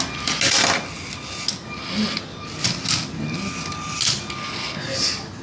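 Plastic Lego mechanism clicking and clacking as the motorised sorting machine works: one loud clack under half a second in, then several lighter clicks.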